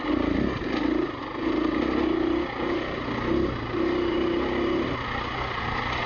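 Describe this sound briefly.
Single-cylinder four-stroke enduro dirt bike engine running under load on a trail ride, its note rising and falling as the throttle is worked.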